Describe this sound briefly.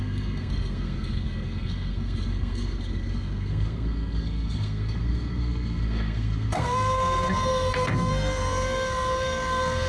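Electric-hydraulic trailer tongue jack's pump motor running with a steady whine as it lifts the dump trailer's coupler off the hitch ball.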